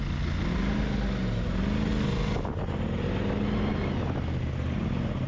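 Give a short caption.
Side-by-side UTV engine running at low speed, its pitch rising and falling several times with light throttle as the machine creeps forward at walking pace.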